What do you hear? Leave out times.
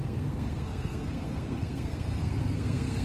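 Street traffic: cars and motorcycles running past steadily.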